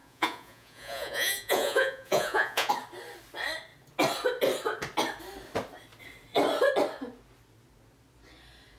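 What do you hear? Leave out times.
A woman coughing hard in repeated fits, choking on a small gnat. The coughs come in quick runs of several with short gaps between the runs.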